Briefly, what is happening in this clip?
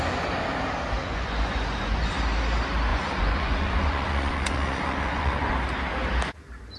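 Steady outdoor rumble of town traffic with a deep, uneven low drone.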